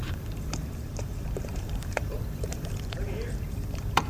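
Steady low wind rumble on the microphone from an open boat, with scattered light clicks and taps.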